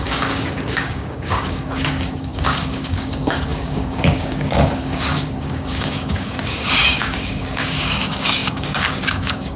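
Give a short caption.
Light, irregular clicks and taps of small dogs' claws on a hard floor and against a plastic case as Maltese dogs walk about and nose at it, over a faint steady hum.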